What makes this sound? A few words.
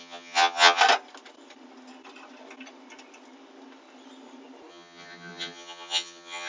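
clamp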